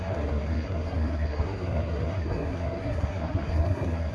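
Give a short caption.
Interior of a low-floor electric city bus driving at steady speed: a constant low road rumble with a steady whine over it, and no engine note.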